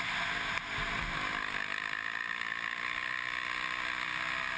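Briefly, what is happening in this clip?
Can-Am DS450X MX quad's single-cylinder four-stroke engine running hard at speed, its pitch rising and falling as the rider works the throttle.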